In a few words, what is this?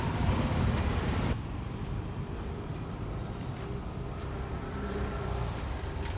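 traffic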